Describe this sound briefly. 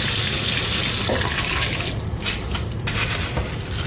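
A sponge scrubbing a soapy stainless-steel sink.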